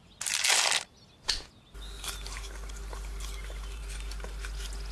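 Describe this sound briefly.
Close-up sounds of syringe needles being pushed into a beluga sturgeon's skin and liquid injected into the flesh: soft crunching and crackling clicks in short separate stretches.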